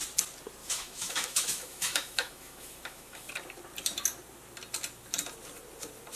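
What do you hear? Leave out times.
Light, irregular clicks and taps of a metal thread-guide bracket being handled and fitted onto the pole of a sewing machine thread stand.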